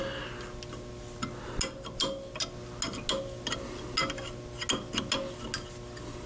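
Irregular sharp metallic clicks, about a dozen over six seconds, as a hand tap in a T-handle tap wrench is worked by hand in a part held in a lathe chuck. A steady low hum runs underneath.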